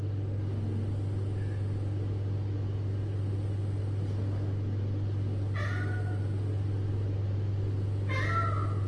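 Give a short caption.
A cat meowing.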